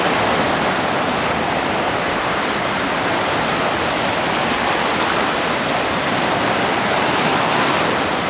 It was a fairly windy afternoon. This recording was made with Sony PCM-D100 handheld placed on a Rycote suspension. On top of a standard Sony windshield, I have placed Rycote BBG Windjammer.
województwo pomorskie, Polska, 8 July